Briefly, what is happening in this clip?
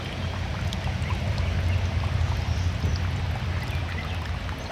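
Water pouring steadily from an inflow pipe into a small garden pond, a continuous trickling splash over a low hum.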